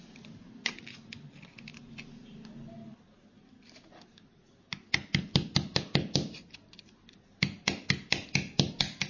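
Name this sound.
rock chipping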